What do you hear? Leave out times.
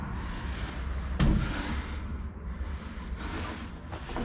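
A glass balcony door being pushed open and gone through.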